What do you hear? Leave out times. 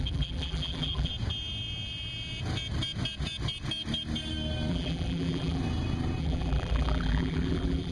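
A column of motorcycles riding past on a rain-wet street, engines running with a steady rumble.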